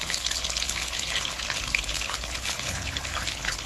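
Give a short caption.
Battered onion rings and vegetable pieces deep-frying in a wok of hot oil: a steady, dense sizzle full of fine crackling spatters.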